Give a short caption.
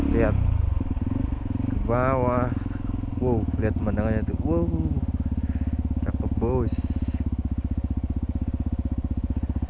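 Yamaha WR155R's single-cylinder four-stroke engine under way, its revs climbing.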